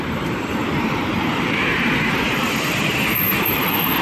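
Street traffic noise: a steady hiss of tyres and engines, swelling as a car passes close by in the middle.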